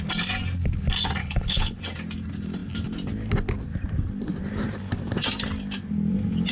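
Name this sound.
metal clinking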